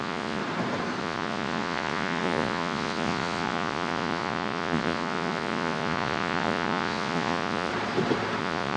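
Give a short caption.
Steady road noise heard from inside a moving car's cabin: tyres and engine at highway speed, with a couple of light bumps late on.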